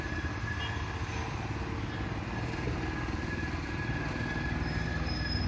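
Steady low rumble of a small truck's engine running as it moves, with a faint thin whine above it.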